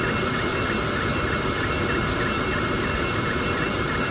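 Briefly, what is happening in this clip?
Ortur Laser Master 3 diode laser engraver running an engraving and cutting job: a steady mechanical whir and hiss with a constant high whine.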